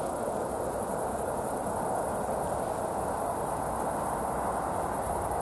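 Crickets chirring in a steady, high, fast-pulsing trill over an even low background noise.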